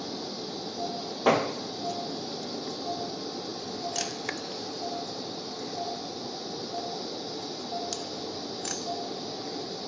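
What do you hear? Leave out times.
Operating-room sounds under a steady hiss.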